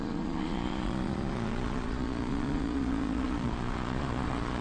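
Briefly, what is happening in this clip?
Aprilia RSV4 1100 Factory's V4 engine pulling hard under acceleration, its pitch climbing steadily.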